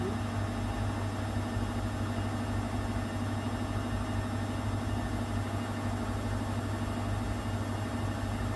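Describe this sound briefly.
Schulthess Spirit 6155 front-loading washing machine running with a steady electrical hum.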